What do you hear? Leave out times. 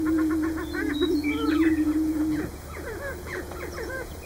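Greater prairie-chickens on a lek, several males booming at once.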